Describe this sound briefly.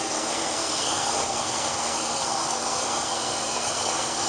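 Steady cabin noise of a Boeing 737-500 airliner climbing after take-off: the even rush and hum of its CFM56-3 turbofan engines and airflow, with a constant low drone underneath.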